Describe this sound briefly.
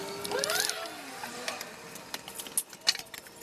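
Fast-forwarded workshop sound of a water pump being fitted into a car's engine bay: quick metallic clinks and rattles of the pump body and tools, with short high gliding squeaks.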